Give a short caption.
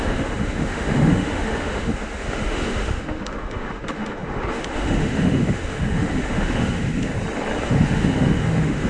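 Mountain bike ridden over dirt singletrack: wind buffeting the action-camera microphone over the rumble of the tyres, with a few sharp clicks from the bike.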